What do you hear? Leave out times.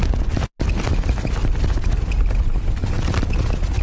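Wind buffeting the microphone and a bicycle rattling while it is ridden, with dense rapid knocks and clicks throughout.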